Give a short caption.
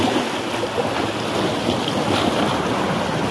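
Sea waves washing and breaking against shore rocks, with wind on the microphone.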